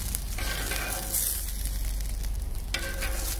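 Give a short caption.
Food sizzling on a hot ribbed griddle.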